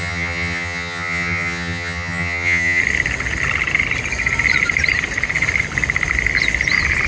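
A chorus of frogs trilling, rapid pulsed calls overlapping without a break, with a few short high chirps in the second half.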